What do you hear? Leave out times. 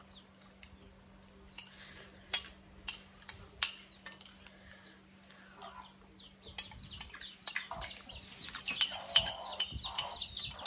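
A metal spoon clinking and scraping against a glass bowl during eating, with a few sharp clinks standing out.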